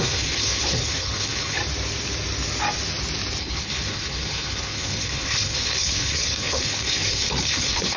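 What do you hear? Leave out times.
A wooden spatula stirring chopped banana stem in a pan, scraping through the mash and now and then clicking against the pan's rim, over a steady sizzle of the banana stem cooking on low heat. It is nearly cooked.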